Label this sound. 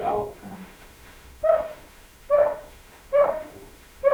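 dog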